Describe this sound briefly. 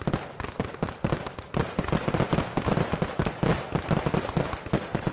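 Fireworks display.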